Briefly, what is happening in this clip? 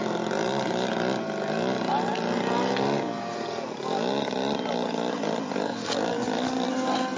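Radio-controlled aerobatic model airplane's motor and propeller running, the pitch rising and falling again and again as the throttle is worked through 3D manoeuvres.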